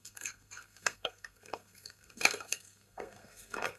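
A small lipstick box being handled and opened by hand: a scattered string of light clicks, taps and rustles, the loudest about halfway through and again near the end.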